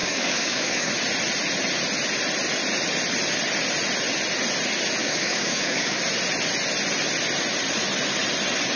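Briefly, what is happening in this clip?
Steady rushing of river water over rocks, a dense, even hiss, the river running high after rain.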